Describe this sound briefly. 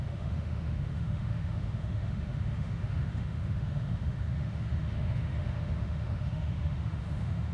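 Claas Lexion 430 combine harvester running steadily while harvesting maize, a deep, constant rumble of engine and threshing gear.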